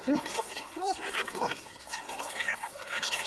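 Fast-forwarded recording: a man's voice and mouth sounds sped up into high, garbled, chipmunk-like chatter.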